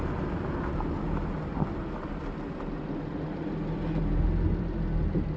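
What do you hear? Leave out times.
Volkswagen Atlas SUV's 3.6 L VR6 engine, fitted with a resonator delete, running steadily as the vehicle drives off-road, with a couple of light knocks.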